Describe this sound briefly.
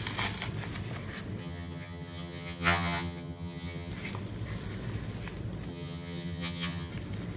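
Rubber-gloved hand squeezing and crushing wet sponge pieces soaked in Comet cleanser paste: a dense run of small wet clicks.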